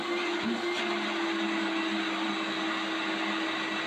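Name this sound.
vacuum cleaner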